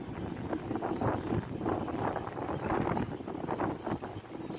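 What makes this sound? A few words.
wind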